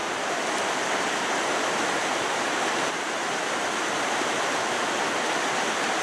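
Mountain creek running high and fast over its rocky bed, swollen by weeks of rain: a steady, loud rushing of water.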